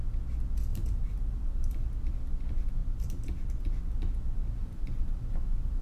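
Light, irregular clicking and tapping at a computer desk, some clicks coming in quick little clusters, over a steady low hum.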